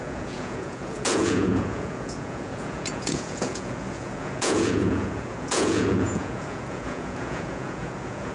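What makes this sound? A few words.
rifle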